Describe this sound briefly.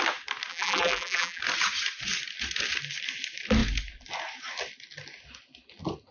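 A padded fabric carrying bag being unzipped and its flap folded back: repeated short rasps of the zipper and rustling, crinkling fabric.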